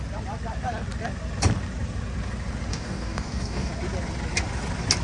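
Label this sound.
car engine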